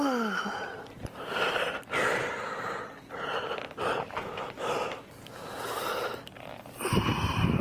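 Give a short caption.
A lifter's forceful breaths and strained grunts, one with each rep of single-arm pulldowns.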